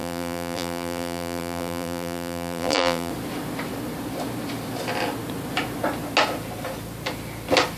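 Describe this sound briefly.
Hard plastic toys knocking and clacking as a baby handles a plastic bucket with a plastic handle.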